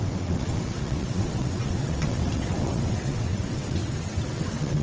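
Steady rain falling with thunder rumbling low underneath; the rumble swells near the end.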